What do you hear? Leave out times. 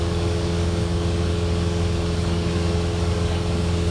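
Cessna single-engine piston aircraft's engine and propeller droning steadily, heard inside the cabin in flight.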